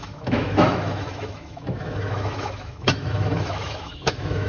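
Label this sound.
washing machine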